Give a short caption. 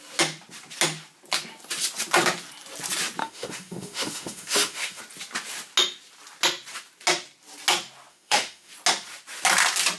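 Small axe chopping into the side of a softwood log.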